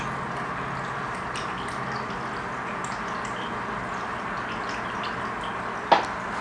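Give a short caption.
Aquarium water trickling steadily.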